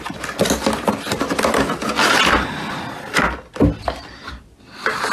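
Cardboard box being pulled open by hand: a run of rustles, scrapes and knocks, the loudest about two seconds in. Then a clear plastic packaging insert crinkles and clicks as it is handled over a ceramic bowl.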